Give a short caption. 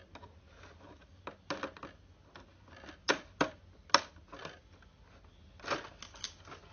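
Scissors snipping and cracking through a stiff clear plastic blister tray: sharp, irregular clicks and crackles, busiest in two spells.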